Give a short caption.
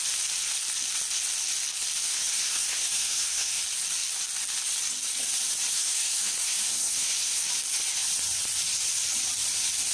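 Onions, green capsicum, tomato and garlic sizzling steadily as they fry in oil in a pan.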